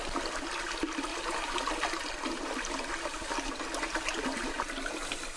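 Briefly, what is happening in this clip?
A chili pepper sizzling on bamboo skewers over hot charcoal.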